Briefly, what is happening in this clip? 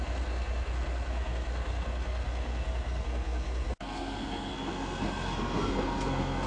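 Heavy diesel engine running at idle with a low rhythmic pulse.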